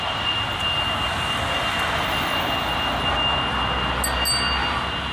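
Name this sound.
street traffic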